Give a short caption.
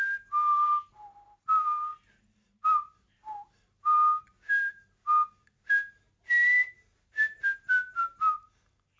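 A person whistling a tune: about twenty short notes that step up and down in pitch, ending in a quick run of five falling notes.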